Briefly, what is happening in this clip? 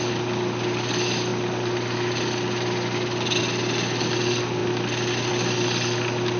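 Wood lathe running with a steady motor hum while a spindle gouge cuts the cocobolo duck call's mouthpiece.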